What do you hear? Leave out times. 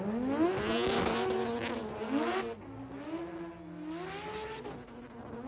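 Drift car engines revving hard, the pitch sweeping up and dropping back over and over as the drivers work the throttle and clutch through the corners. Tyres screech and hiss at the loudest moments.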